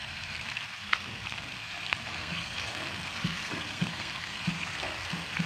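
Red chili spice paste sizzling in a frying pan as a wooden spatula stirs blended roasted peanuts into it, a steady hiss with soft stirring scrapes and a couple of sharp knocks near the start.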